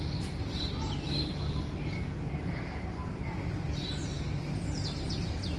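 Small birds chirping, with short high calls and quick falling notes, over a steady low rumble of outdoor background noise.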